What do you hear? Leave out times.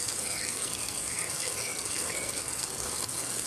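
Onions and potato pieces sizzling steadily in hot oil in a pressure-cooker pot, with a spatula stirring and scraping against the pot at intervals.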